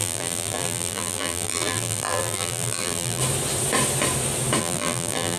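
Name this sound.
wok stirring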